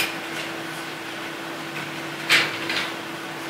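Light plastic clicks and scrapes from a small knockoff MiniForce X Sammy helicopter-robot toy as a fingernail forces its stiff head-raising sliding tab: two clicks at the start and two more about two and a half seconds in.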